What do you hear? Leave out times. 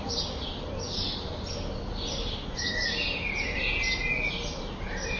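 Birds singing and chirping.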